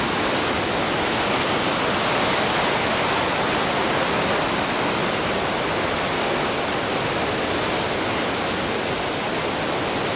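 Waterfall and river rapids rushing: a loud, steady, unbroken rush of water.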